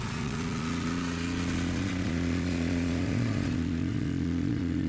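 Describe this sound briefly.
2005 Can-Am Outlander 400 Max ATV's single-cylinder four-stroke engine running as it is ridden. It revs up with a rising pitch and eases off briefly several times. The owner suspects low compression from stuck piston rings.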